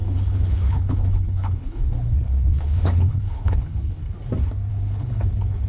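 Steering rack of a 2005 Mazda 6 GG being worked back the other way after fresh grease was packed into its left boot, giving scattered clicks and knocks over a steady low hum.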